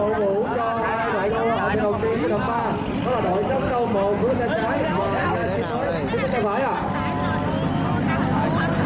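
Continuous human voices talking and calling over one another, with a steady low hum underneath.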